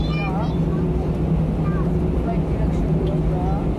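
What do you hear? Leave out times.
Airbus A319 cabin noise while the jet taxis: the engines' steady hum and low rumble, with two constant tones. Passengers' voices can be heard faintly over it now and then.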